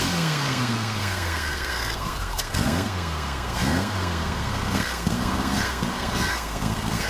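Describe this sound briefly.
Carbureted engine catching and running, its pitch rising and falling again and again as it revs rather than settling to a steady idle. Its idle and main jets are suspected of being partly blocked with gum.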